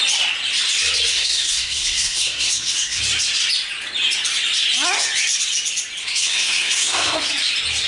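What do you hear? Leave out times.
Blue-fronted Amazon parrots calling.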